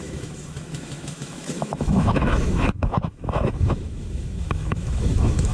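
Low rumbling noise on the body-worn camera's microphone, with scattered short clicks and rustles, growing louder about one and a half seconds in.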